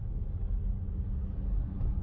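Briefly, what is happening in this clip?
Car cabin noise while driving: a steady, loud low rumble of road and engine.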